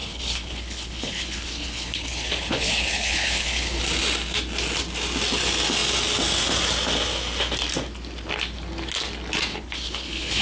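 Masking tape being peeled off the edges of a freshly epoxy-coated toilet tank lid: faint crinkling and tearing for most of the time, then a few soft clicks and rustles of gloved hands handling the lid near the end.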